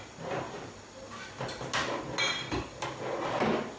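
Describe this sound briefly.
Kitchen handling sounds.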